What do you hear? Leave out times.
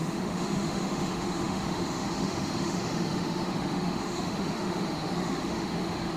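Steady city ambience picked up by an acoustic sound mirror: a constant rumble of distant traffic with a thin high-pitched whine running through it, and short falling bird chirps scattered over most of it.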